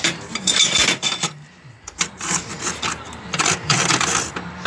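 A rod scraping and rubbing against a square steel tube as it is handled, in several short scrapes, with one sharp click about a second in.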